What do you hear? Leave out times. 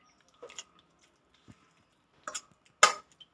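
A steel ladle scraping and clinking against metal pots as prawn masala is spooned from a kadai onto rice in a pressure cooker, in irregular separate strokes.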